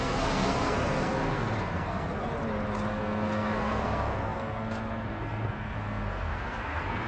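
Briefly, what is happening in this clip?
City street traffic: cars driving past close by, with engine hum that rises and falls.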